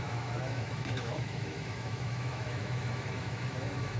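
Steady low hum of a fan motor, with the spatula clicking once against the pan about a second in as the curry is stirred.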